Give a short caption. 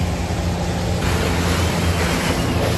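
Motorboat's engine running steadily at speed, a low drone, with water rushing and churning in the wake.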